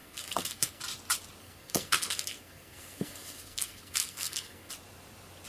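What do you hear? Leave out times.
Cat teaser wand and its string toy being flicked and dragged about, making irregular short rustles and light clicks.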